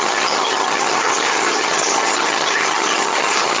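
A steady, even background hiss with no distinct events.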